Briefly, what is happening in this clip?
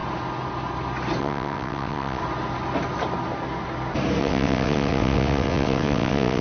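Electric animal clippers whining on a cow's tail.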